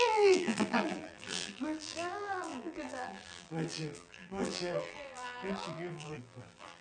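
Excited high-pitched vocalizing during an excited greeting: a string of short calls, each rising and then falling in pitch, with many sharp clicks and taps over them.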